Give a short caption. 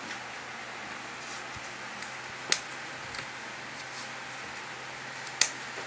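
Hands working speaker wire and small tools: a handful of sharp clicks and taps spread across the stretch, over a steady low hum.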